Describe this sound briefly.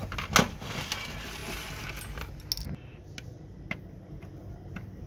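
Handling clatter from the plastic parts of an old Panasonic desk phone being taken apart: clicks and rattling as the LCD module and circuit board are lifted out.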